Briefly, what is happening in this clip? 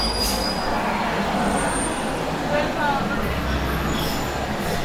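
City street ambience: traffic running past.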